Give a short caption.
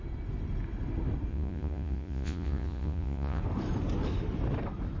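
Wind buffeting a handlebar-mounted action camera on a moving road bike, heavy and low, with road rumble underneath and scattered sharp ticks and rattles.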